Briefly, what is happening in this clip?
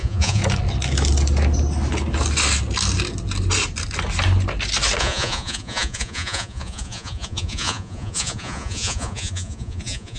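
Scissors cutting through a printed paper sheet: an irregular run of short snips with paper rustling, as an image is trimmed out along its outline.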